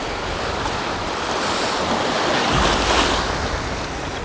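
Choppy sea water washing and splashing in the shallows around a wading angler, with wind on the microphone. The splashing swells about two seconds in and then eases.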